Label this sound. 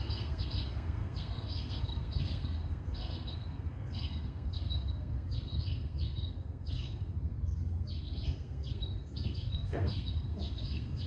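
bird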